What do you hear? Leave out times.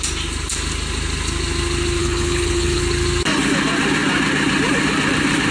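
Forklift engine running.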